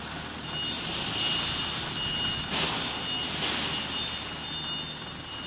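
Forklift engine running under the driver's control while it handles a load, with a steady high-pitched whine joining about half a second in and two short hisses around the middle.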